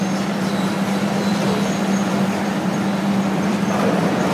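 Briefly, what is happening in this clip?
Hydraulic demolition excavator running steadily with a constant low hum, over the rumble and clatter of the building's concrete and brick being torn down.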